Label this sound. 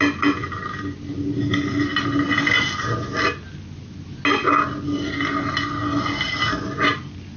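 knife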